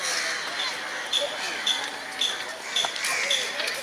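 Level-crossing warning alarm sounding short, high beeps about twice a second, over the voices of people crowding the crossing.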